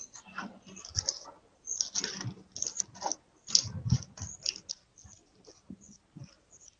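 Scissors cutting through bubble wrap, with the plastic sheet crinkling: a run of short, irregular snips and crackles, thinning out in the last couple of seconds.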